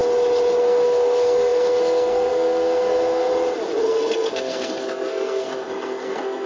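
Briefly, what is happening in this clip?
JR West KiHa 122 series diesel railcar running, heard from the driving cab with the sound sped up to double speed: a steady whine from the engine and drivetrain.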